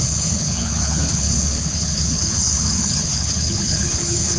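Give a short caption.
A steady, high-pitched insect chorus over a low rumble.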